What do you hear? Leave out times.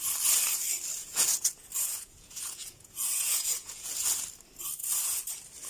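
Vegetable peeler scraping along a large raw carrot in quick repeated strokes, stripping off the peel.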